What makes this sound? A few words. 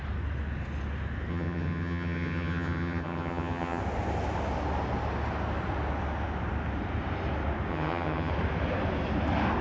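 jet airliner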